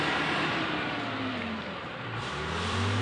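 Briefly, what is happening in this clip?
Ballast regulator's diesel engine running under load as it travels along the track.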